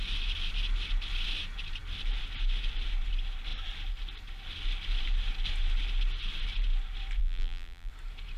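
Mountain bike descending a dirt forest trail at speed: tyres hissing and crunching over loose dirt and grit, with scattered clicks and rattles from the bike. Wind buffets the helmet-mounted camera's microphone as a heavy low rumble.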